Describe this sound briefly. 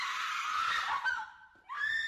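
A woman screaming.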